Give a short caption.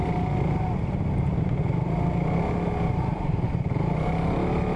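Motorcycle engine running steadily while the bike is ridden along a rough dirt road, heard from the rider's position.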